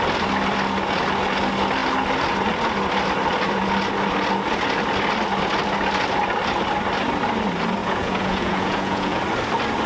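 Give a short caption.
Steam traction engine running as it drives past, a steady mechanical drone.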